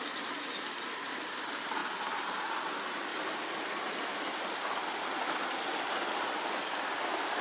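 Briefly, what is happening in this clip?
Tiny air-cooled single-cylinder gasoline engine of a model locomotive running steadily at speed.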